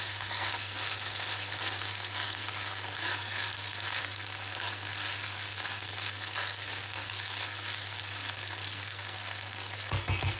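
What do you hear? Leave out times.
Small dried fish (omena) and onions sizzling as they fry in a stainless steel saucepan while being stirred with a silicone spatula; the sizzle slowly dies down.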